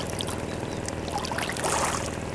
Croatia, Simuni Beach - Simuni Beach
deserted beach on a sunny windless morning. as the water gently touches the shoreline, a ship passes by at a 400 meter distance. WLD
Island Of Pag, 8 June